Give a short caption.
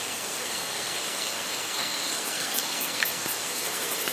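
Crickets and other insects chirping in a faint, steady, fast-pulsing high trill, with a few short bird chirps over it.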